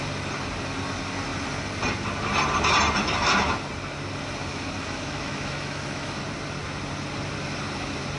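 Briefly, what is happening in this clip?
Heavy excavator diesel engine running steadily under load.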